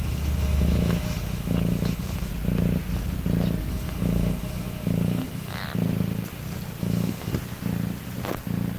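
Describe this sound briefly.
Somali mother cat purring softly while nursing her newborn kittens, a low purr that pulses in a steady rhythm.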